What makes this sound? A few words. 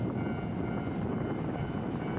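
train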